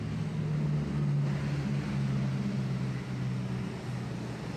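A motor vehicle engine running: a low, pitched hum that swells about a second in and eases off toward the end.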